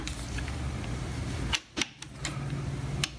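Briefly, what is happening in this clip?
Click-type torque wrench and socket working a bolt: scattered sharp ratchet clicks over a steady low hum, broken by a few brief quiet gaps. The bolt is being tightened to its specified torque.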